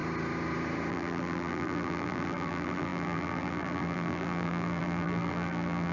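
A motorboat's engine running at a steady pitch, with the rush of water from the wake underneath.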